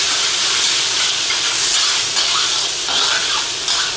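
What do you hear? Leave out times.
Shredded carrot sizzling in hot oil in a plov kazan as it is dropped in by hand.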